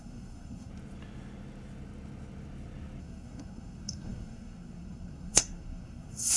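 Air hissing out of a car tyre's valve stem as it is pressed to deflate the tyre for a tyre pressure sensor relearn. A short puff comes about five and a half seconds in, then a loud hiss near the end, over a faint steady hum.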